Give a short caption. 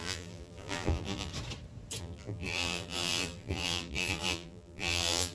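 Pastel stick scratching and rubbing across Canson paper in a run of short strokes, faint.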